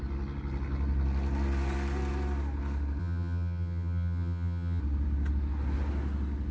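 Old truck's diesel engine running with a deep exhaust note, the revs swelling briefly about two seconds in.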